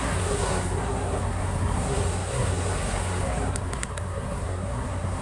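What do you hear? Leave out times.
Motor boat under way: the engine runs with a steady low drone, mixed with water rushing and spraying along the hull.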